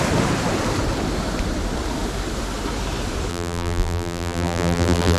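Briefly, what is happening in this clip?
Sea waves breaking and washing over shoreline rocks, with wind buffeting the microphone. The surf swells louder several times as waves crash in.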